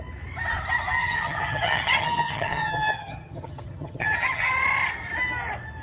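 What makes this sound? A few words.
rooster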